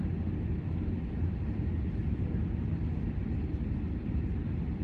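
Steady cabin rumble of an Airbus A340 airliner on approach to landing: engine and airflow noise heard from inside the passenger cabin, deep and even throughout.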